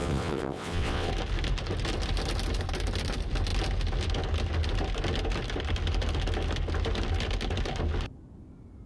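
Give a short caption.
Heavy rain beating on a car's roof and windscreen: a dense, loud patter of drops.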